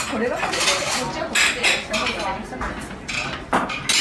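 Plates and cutlery clinking on a table: a few sharp clinks, the loudest about one and a half seconds in and another near the end.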